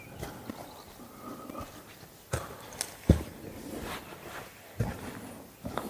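A hiker's footsteps on a forest trail: a handful of irregular, sharp steps, the loudest about halfway through.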